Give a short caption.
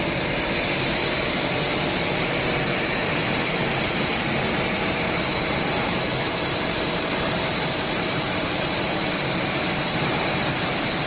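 Industrial TPE extrusion line running: a steady machinery drone from the large electric drive motor, gearbox and extruder, with a constant high whine.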